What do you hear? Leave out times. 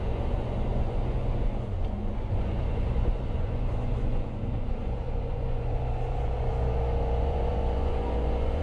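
Motorcycle engine running steadily while under way.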